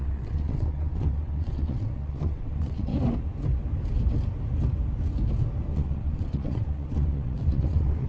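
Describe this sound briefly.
Inside-the-cab sound of a vehicle driving on a snow-covered road.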